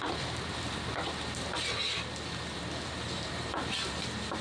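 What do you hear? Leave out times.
A kitchen knife chopping boiled pork intestines on a plastic cutting board: irregular sharp knocks, about nine of them, over a steady background hiss and hum.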